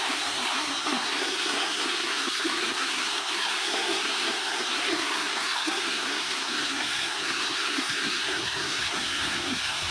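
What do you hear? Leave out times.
A small waterfall of water pouring and splashing over mossy rocks into a shallow pool, a steady rush.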